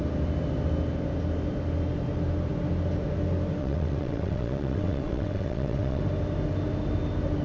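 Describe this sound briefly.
Volvo B7TL double-decker bus heard from inside the passenger saloon while under way.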